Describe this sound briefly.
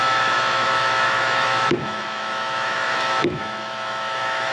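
Hydraulic log splitter running with a steady hum while it forces apart a knotty log.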